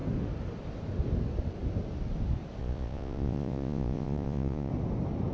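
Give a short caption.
Wind buffeting the microphone over the steady rush of heavy surf breaking on the beach.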